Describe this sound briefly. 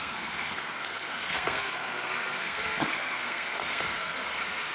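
Upright bagless vacuum cleaner running steadily, with a few short knocks over it.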